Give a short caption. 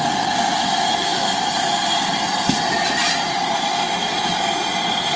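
GWR 4300 class 2-6-0 steam locomotive No. 5322 hissing steam from its open cylinder drain cocks as it moves off.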